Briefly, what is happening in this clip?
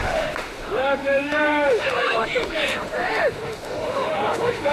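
Players' voices carrying across an open field: overlapping chatter and calls from several people.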